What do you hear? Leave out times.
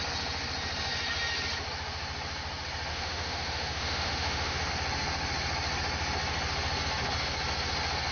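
Sawmill band saw running steadily on its drive motor while its blade cuts mahogany, a loud, even machine hum.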